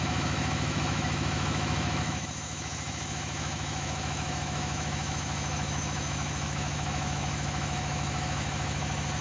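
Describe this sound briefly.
Band sawmill running steadily, its blade cutting lengthwise through a teak log over a constant machine hum.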